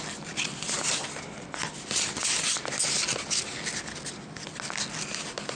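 Pokémon trading cards being slid out of a foil booster-pack wrapper and handled, with light crinkling from the foil and short clicks and taps of the card edges.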